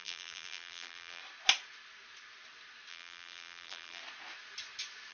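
Serrated bread knife cutting through a baked cake on a plastic cutting board: scattered light ticks and scrapes, with one sharp click about a second in.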